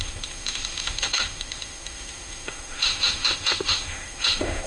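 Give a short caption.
Scattered sharp clicks and knocks, with faint, indistinct voices in between.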